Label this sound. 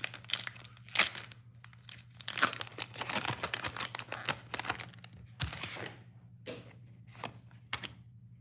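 booster pack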